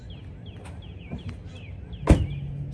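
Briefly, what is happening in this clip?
Pickup truck with a steady low engine hum, birds chirping over and over, and a few thumps.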